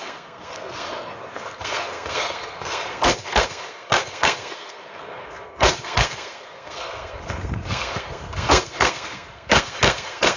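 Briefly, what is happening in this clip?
Handgun shots fired fast in close pairs and quick strings, with short breaks between groups of shots, as in a practical-shooting stage run.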